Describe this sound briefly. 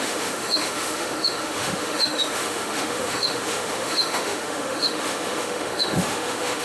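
Fledgling bulbul calling.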